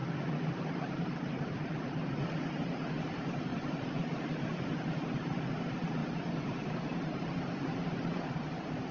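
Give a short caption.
Steady outdoor rushing noise with no distinct events, strongest low down and unchanging throughout.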